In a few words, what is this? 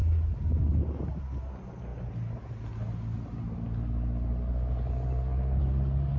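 wind, engine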